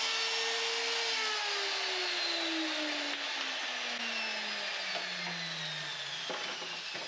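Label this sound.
miter saw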